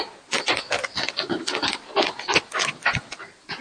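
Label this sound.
footsteps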